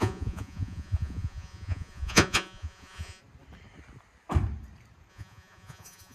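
Car door and bonnet-release clunks on a Honda Civic EJ9 as it is opened up to show the engine: a sharp double click about two seconds in, then a heavy thud about two seconds later.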